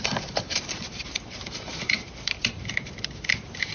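Light, scattered clicks and rustling of plastic electrical connectors and wiring handled by gloved hands, as an oxygen sensor harness connector is lined up to be plugged in, with a few sharper ticks of plastic on plastic.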